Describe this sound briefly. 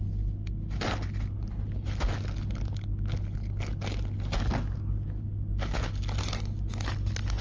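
Small clear plastic zip-lock packets of craft beads crinkling and rustling as they are picked up and shuffled by hand, with irregular sharp crackles.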